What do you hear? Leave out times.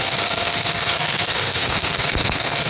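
An IGBT inverter stick (MMA) welder runs at maximum amperage.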